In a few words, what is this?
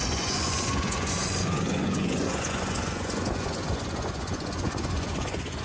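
auto-rickshaw engine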